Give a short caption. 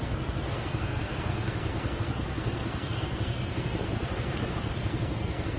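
Motorcycle engine idling steadily, a low rumble heard from the rider's seat with traffic around.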